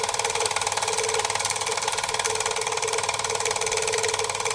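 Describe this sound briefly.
Steady whir of small electric motors running without a break, a constant hum with a slight pulse and a hiss over it.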